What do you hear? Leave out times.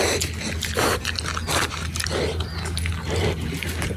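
An animal eating: repeated wet chewing and crunching sounds at an irregular pace, over a low steady hum.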